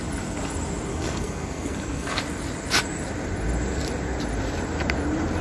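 A vehicle engine running on the road, a low rumble that grows stronger about three and a half seconds in. There is a sharp click about three seconds in.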